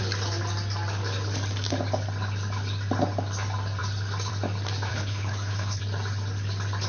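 Steady low hum, with a few small clicks and taps as a glass nail polish bottle is picked up, its cap unscrewed and the brush drawn out.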